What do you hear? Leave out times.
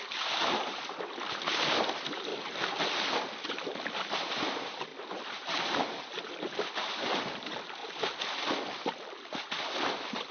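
Stream water being splashed and sloshed over and over, a long irregular run of splashes.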